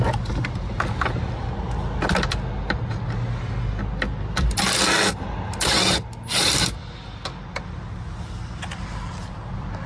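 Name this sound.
cordless drill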